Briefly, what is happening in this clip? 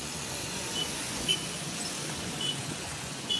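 Street noise.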